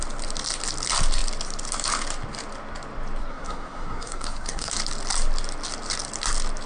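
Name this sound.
foil wrapper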